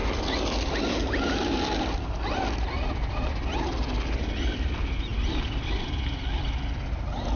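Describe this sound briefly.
Traxxas Rustler 4x4 RC truck running on loose dirt.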